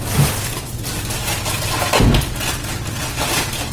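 Plastic packaging crinkling and rustling as items in poly bags are handled and unwrapped, with one sharp thump about two seconds in.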